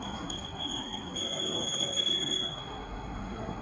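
A high-pitched metallic squeal that holds one pitch, starting just after the beginning, loudest in the middle and dying away about three seconds in, over a low background rumble.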